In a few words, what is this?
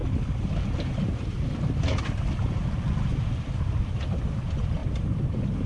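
wind noise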